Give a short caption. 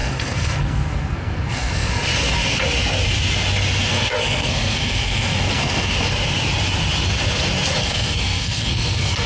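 Steady hiss over a low hum, with a few sharp clicks and knocks scattered through, while a sewer inspection camera's push cable is fed down a drain line.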